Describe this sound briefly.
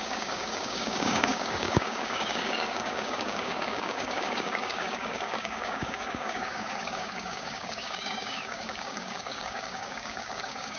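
Pieces of meat frying in hot oil in a metal pot, with a steady sizzle.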